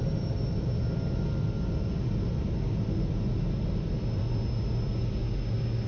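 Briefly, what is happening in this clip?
De Havilland Beaver floatplane's engine and propeller running while the plane taxis on the water: a steady low drone with a thin whine that slowly falls in pitch.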